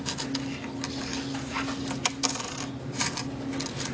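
Pennies clinking as they are counted out by hand: irregular small metallic clicks over a steady low hum.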